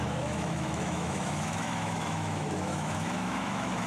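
Supercharged LQ4 V8 of a lifted Jeep mud truck on tractor tires, running loud and steady under load as it drives through a mud pit, its revs swelling slightly now and then.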